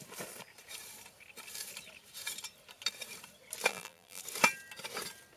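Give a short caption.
Small folding shovel scraping and chopping into the ashes and soil of a burnt-out fire pit, burying the campfire's remains.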